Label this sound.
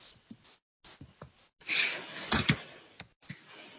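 clicks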